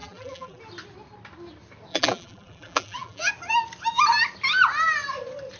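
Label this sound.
spinning top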